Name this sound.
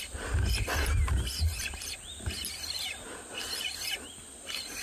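fishing reel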